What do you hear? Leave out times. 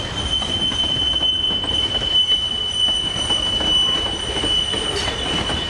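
Freight cars of a passing train (covered hoppers, tank cars, boxcars) rolling by with a steady rumble.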